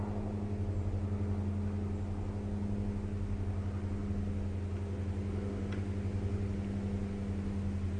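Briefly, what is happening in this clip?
Steady low electrical hum with hiss from a nest camera's live audio, unchanging throughout.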